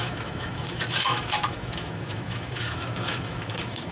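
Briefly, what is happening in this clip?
Tennis string being woven by hand through the main strings of a racket clamped in a stringing machine.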